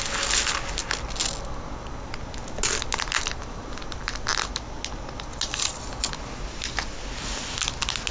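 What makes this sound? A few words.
coins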